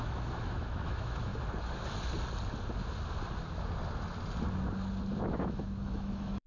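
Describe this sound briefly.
Wind buffeting the microphone and sea water washing around a small fishing boat, with a steady low engine hum underneath.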